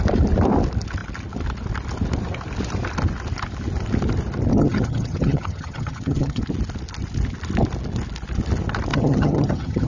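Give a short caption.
Wind buffeting the microphone: a low rumble that swells in irregular gusts, with faint scattered ticks.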